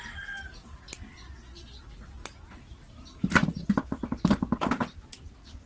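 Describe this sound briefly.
Chickens clucking.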